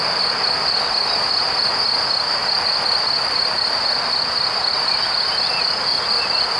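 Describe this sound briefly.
A continuous high-pitched trill that pulses rapidly and evenly, as of crickets, over a soft steady hiss.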